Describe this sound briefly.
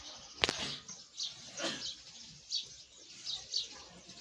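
Small birds chirping in rapid, irregular bursts. Water buffalo calves feed from a stone trough beneath them.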